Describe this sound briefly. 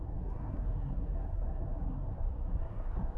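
Car driving on city streets: a steady low road rumble.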